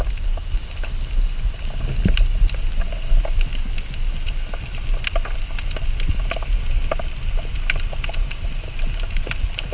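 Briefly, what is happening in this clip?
Underwater ambience over a rocky seabed: a steady, irregular crackle of many small clicks over a low rumble.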